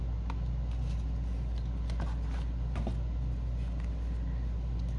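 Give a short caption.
Paper clippings rustling and sliding as fingers rummage through a plastic tray of cut-out words, with scattered light clicks and taps, over a steady low hum.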